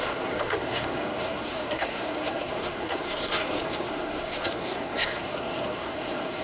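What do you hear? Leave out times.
Sparse sharp plastic clicks with light handling sounds: fuel injector electrical connectors being pushed on and their locking tabs snapped shut.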